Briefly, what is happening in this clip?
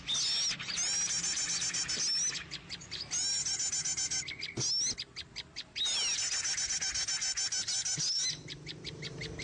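Loud, dense mix of many small birds calling: overlapping chirps, trills and rapid twittering, with short whistled notes repeated in runs. It is a bird-lure recording of agitated small birds, played to draw wild small birds in.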